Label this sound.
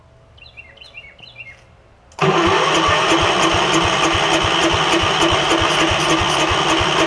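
engine starter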